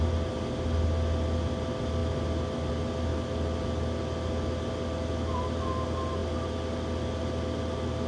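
Steady low hum of room noise, with faint steady whining tones over it and a faint short high tone about five and a half seconds in.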